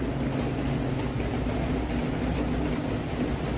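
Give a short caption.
Heavy monsoon rain falling steadily on dense trees and foliage, a constant hiss with faint scattered drips.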